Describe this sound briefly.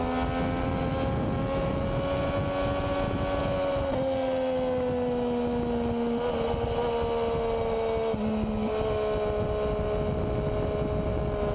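Onboard sound of a sport motorcycle's engine pulling hard around a racetrack. The engine note rises and falls with several gear changes and sharp pitch steps, under a heavy rush of wind noise at speed.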